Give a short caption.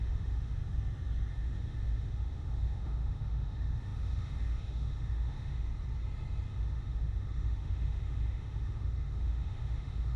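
Steady low rumble of wind buffeting an outdoor microphone, rising and falling in strength without a break.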